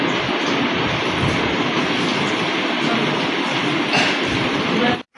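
Steady, indistinct hubbub of many voices and room noise in a crowded room, breaking off to silence for a moment near the end.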